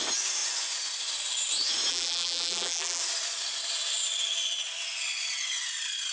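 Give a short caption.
Handheld circular saw making about five short, shallow cuts into a wooden board, its motor pitch shifting with each cut.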